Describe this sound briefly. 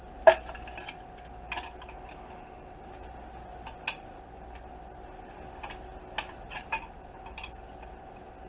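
Scattered plastic clicks and taps as a screwdriver pries at the black plastic housing of a Roomba charging dock.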